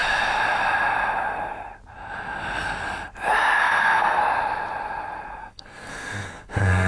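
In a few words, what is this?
breathing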